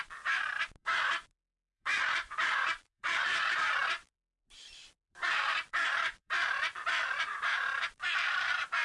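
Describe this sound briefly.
Blue-and-yellow macaw giving loud, harsh, raspy squawks, one after another in runs with brief pauses between.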